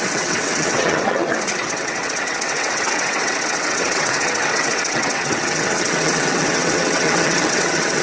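Small-diameter spindleless log core veneer peeling machine running, a fast, steady mechanical rattle from its rollers and drive; the noise drops near the end.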